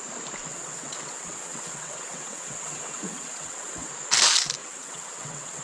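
Steady high-pitched drone of crickets or cicadas over the rush of a forest river. About four and a half seconds in comes a brief, loud burst of noise.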